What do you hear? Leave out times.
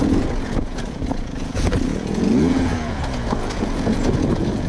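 Sherco 125 enduro motorcycle engine.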